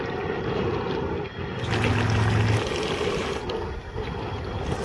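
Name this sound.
water tap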